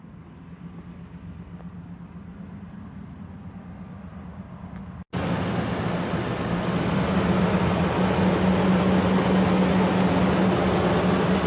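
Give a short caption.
Ford F250 Super Duty pickup's 5.4-litre V8 running, a steady low hum.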